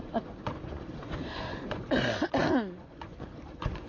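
Irregular clicks and knocks from a pedal boat under way, over a low rumble. About two seconds in, a person's voice gives one drawn-out sound that falls in pitch.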